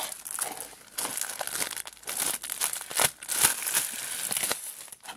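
Thin clear plastic shrink-wrap on a Blu-ray case crinkling and tearing as it is pulled off by hand, in a dense run of irregular crackles.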